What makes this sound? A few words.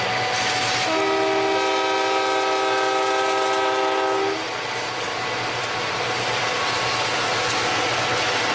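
train horn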